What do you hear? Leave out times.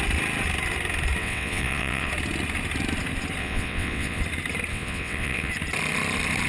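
Racing lawn mower engine running at high revs under load, heard from on board the mower.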